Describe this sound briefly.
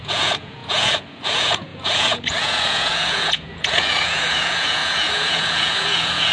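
Cordless drill boring into a wooden speargun stock. The trigger is pulsed in about nine short bursts.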